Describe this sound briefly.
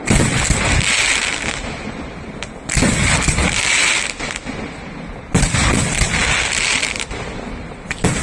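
Aerial firework shells bursting in a professional display.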